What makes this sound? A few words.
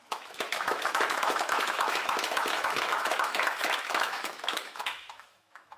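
applause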